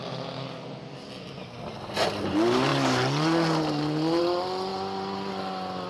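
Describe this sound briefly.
Two race cars pass close one after the other on a dirt circuit, each engine revving up and down through its gears and fading away.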